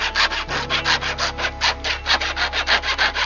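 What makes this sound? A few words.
handsaw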